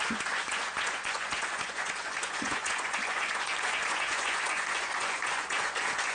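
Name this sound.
applause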